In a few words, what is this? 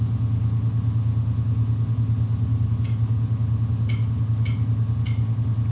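hum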